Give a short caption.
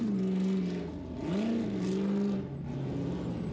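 Off-road vehicle engine revving up and down again and again.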